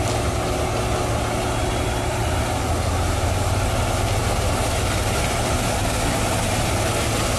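Case IH Austoft 4000 sugarcane harvester running steadily while cutting cane, its six-cylinder Cummins diesel under load with the chopping and elevator machinery, and a New Holland tractor's engine running alongside. A continuous, even drone with a low hum.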